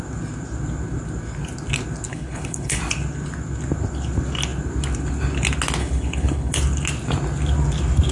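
Cats crunching dry kibble: a calico cat and her kitten chewing, giving scattered sharp crunches and clicks, one louder near the end, over a low steady background rumble.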